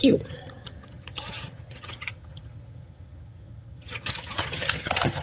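Crinkling and soft clicks of a clear plastic budget binder and paper bills being handled, with a sharp click right at the start and another near the end.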